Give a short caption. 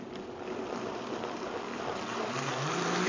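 Vitamix blender motor starting up and blending roasted butternut squash chunks and broth into a smooth soup, growing louder as the speed is turned up.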